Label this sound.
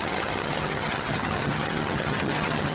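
rain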